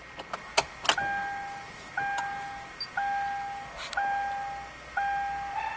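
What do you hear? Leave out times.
A few sharp clicks.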